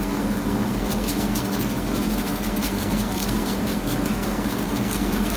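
Paintbrush dabbing and scrubbing paint onto canvas: a run of faint, scratchy brush strokes over a steady low hum.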